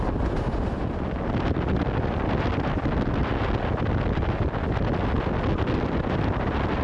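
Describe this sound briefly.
Steady rumble of a moving train, heavily buffeted by wind on the microphone.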